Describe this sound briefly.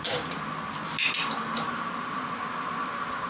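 A few sharp metallic clicks and taps from tools at work on an amplifier's circuit board during desoldering.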